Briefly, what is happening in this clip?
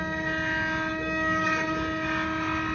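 Multi-spindle 4-axis CNC wood router carving on its rotary axes: a steady high whine from the spindles, with the uneven rasp of the bits cutting wood and occasional sharp ticks over it.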